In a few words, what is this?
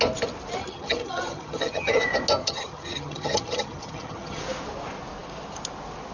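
gear puller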